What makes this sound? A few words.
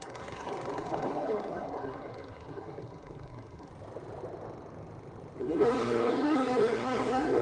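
train horn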